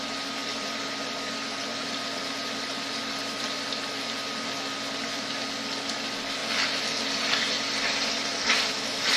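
Diced chicken sizzling steadily as it browns in a stainless skillet over high heat on an induction burner, with a steady hum underneath. From about six and a half seconds in, a plastic spoon stirs the pieces, scraping the pan a few times.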